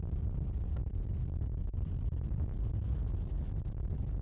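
Steady low rumble of a Jeep Wrangler TJ driving fast on a dirt trail, picked up by a camera mounted outside on its fender, with wind buffeting the microphone.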